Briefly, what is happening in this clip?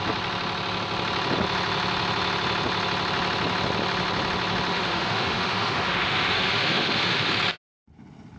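Engine of a Farsund sloop running steadily under way, on a test run after thirty years laid up ashore, with water splashing along the hull at times.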